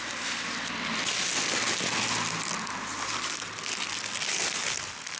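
Thin plastic carrier bag rustling and crinkling as litter is picked up from dry grass. It is loudest for about a second starting a second in, with another short loud crinkle near the end.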